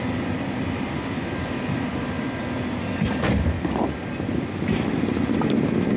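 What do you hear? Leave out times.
TGV POS high-speed electric train pulling slowly through the station.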